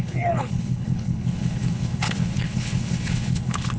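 Steady low drone of a parked car idling, heard from inside the cabin, with a single faint click about halfway through and a few more near the end.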